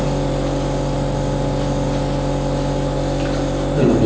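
Room tone: a steady low hum with faint hiss.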